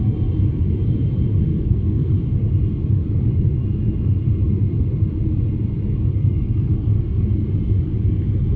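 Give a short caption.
Steady, unchanging low rumble of an airliner's cabin noise in flight, engines and rushing air, with faint steady higher tones over it.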